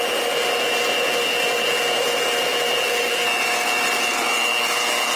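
Black+Decker electric hand mixer running steadily, its beaters working cookie dough in a stainless steel bowl, with a steady high whine over the motor noise.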